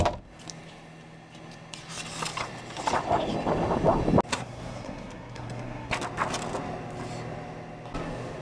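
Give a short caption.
Kyocera Ecosys laser printer: a steady low hum.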